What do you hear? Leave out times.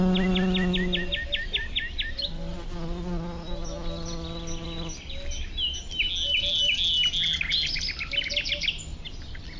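A flying insect buzzing, coming and going in several passes.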